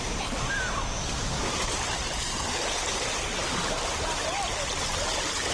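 Small sea waves washing steadily onto a sandy beach, with a low rumble and a few faint distant voices.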